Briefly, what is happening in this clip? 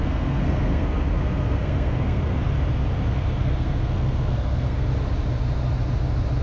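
Cessna 150's Continental O-200 four-cylinder engine and propeller droning steadily in cruise flight, heard from inside the cabin with a wash of airflow noise.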